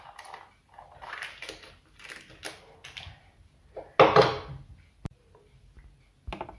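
Foil lid being peeled off a small plastic yogurt pot, crinkling and rustling in several short goes, with a louder crinkle about four seconds in and a couple of sharp clicks near the end.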